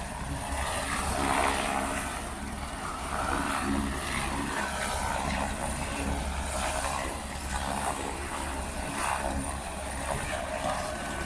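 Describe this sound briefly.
Helicopter on the ground with its engine running and main rotor turning: a steady, unbroken running sound with a deep rumble and a constant mechanical tone.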